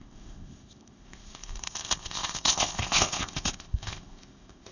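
Foil wrapper of an Upper Deck Marvel Vibranium trading-card pack being torn open by hand, a run of crinkling and tearing. It builds about one and a half seconds in, is loudest around three seconds in, and dies away just after four seconds.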